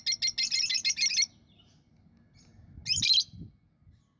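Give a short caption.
Budgerigars chattering.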